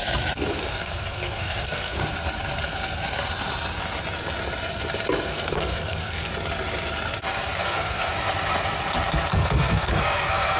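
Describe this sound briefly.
Vegetables frying in a little oil in an open pressure cooker on a gas flame, with a steady sizzle. A spoon stirs and clicks against the metal pot now and then.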